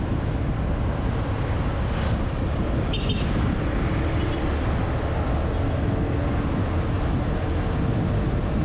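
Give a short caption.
Motorcycle riding at road speed: steady wind rush on the action camera's microphone over the engine's low hum.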